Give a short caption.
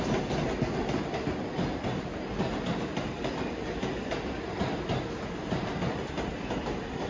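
New York City subway train passing on the track, its wheels clacking over rail joints in a steady rhythm.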